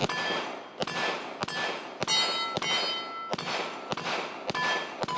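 Springfield Prodigy DS 9mm 2011 pistol fired nine times at a steady pace, about two-thirds of a second apart. Most shots are followed by the ringing clang of a steel plate target being hit.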